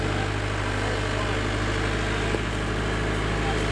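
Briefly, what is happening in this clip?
Case backhoe loader's diesel engine running steadily.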